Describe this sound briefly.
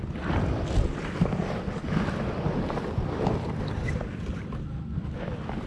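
Wind buffeting a body-worn camera microphone.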